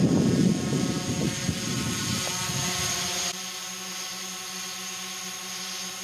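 Small rocket motors on a spinning fidget spinner burning with a loud, crackling rush that cuts off abruptly about three and a half seconds in as they burn out. A steady multi-tone propeller hum from a hovering quadcopter drone runs throughout and is left on its own after the rockets stop.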